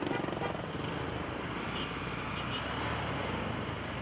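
Motorcycle engine idling close by, amid the steady noise of a traffic jam of idling scooters and cars.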